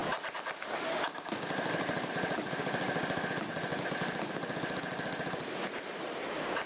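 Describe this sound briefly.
Machine-gun fire: long automatic bursts almost without pause, dropping off briefly a few times.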